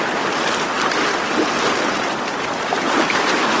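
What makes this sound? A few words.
river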